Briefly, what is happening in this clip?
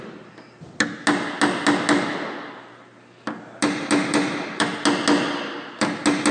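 Paintless dent repair tap-down: a plastic tap-down tool on a Toyota 4Runner's hood is struck with a small hammer in quick clusters of light taps, knocking down the last high spots.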